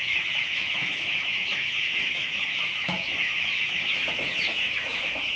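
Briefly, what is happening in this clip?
A large flock of young broiler chicks peeping together in a dense, steady chorus. A few short knocks sound over it.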